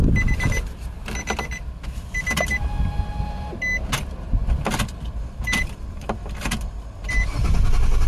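2008 Nissan Quest 3.5-litre V6 being cranked by its starter without catching, a steady low rumble from about seven and a half seconds in. The van had run out of gas and has just been given fuel. Several short high beeps and a few clicks come before it.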